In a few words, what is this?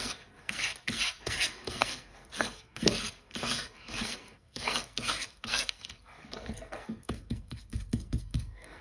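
paint on paper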